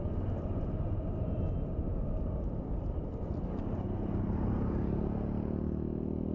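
Motorcycle running while being ridden: a steady low rumble, with the engine's hum standing out more clearly from about four or four and a half seconds in.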